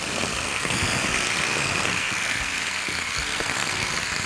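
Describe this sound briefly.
Electric rotary hammer drill boring into a wall.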